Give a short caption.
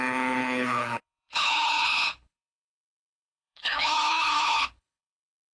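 Cattle mooing, a series of about seven long, low moos with pauses between them.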